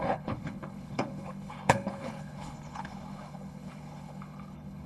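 Metal clicks and clanks of locking pliers being set and clamped onto the steel front wing lip against the inner wheel arch, closing up the seam, with one sharp snap about two seconds in. A steady low hum runs underneath.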